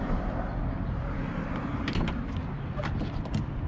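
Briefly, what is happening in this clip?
Clicks and knocks from handling the Mini Cooper's open driver's door.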